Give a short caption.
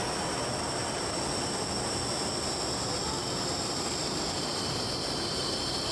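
N700S Shinkansen train rolling slowly into the platform, with a steady rush of running noise.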